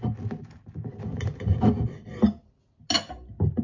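A knife sawing back and forth through a crisp sandwich, rasping and crunching through the bread and the crisps inside, with a sharp click about three seconds in and a few lighter ticks after it.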